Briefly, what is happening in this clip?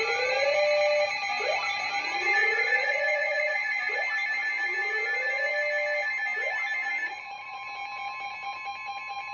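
A chorus of weather alert radios sounding their alarms together for an incoming severe thunderstorm warning.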